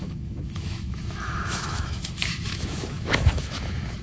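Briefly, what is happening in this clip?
Steady low room hum with a few soft rustles and clicks.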